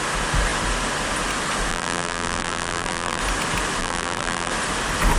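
Steady hiss of wind and choppy sea water around a kayak out on the water, with two faint low bumps, one about half a second in and one near the end.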